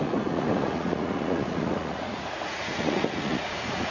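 Water truck spraying water onto gravel from its front spray heads, a steady rushing noise over its running Caterpillar C7 diesel, which drives the PTO spray pump. Wind buffets the microphone.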